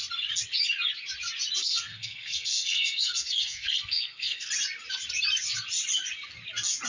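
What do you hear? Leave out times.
A flock of budgerigars chirping and warbling: a continuous dense chatter of many overlapping high chirps.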